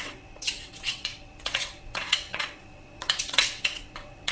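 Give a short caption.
Metal fork scraping and clinking against a hand-mixer beater and a bowl to clear off leftover cream: a run of quick, irregular clinks and scrapes.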